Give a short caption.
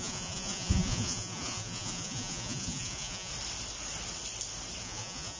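Steady rain falling, a continuous even hiss. A few short low thumps stand out.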